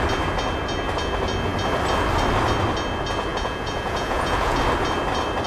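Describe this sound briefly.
Railroad crossing bell ringing rapidly while a passenger train rumbles through the crossing.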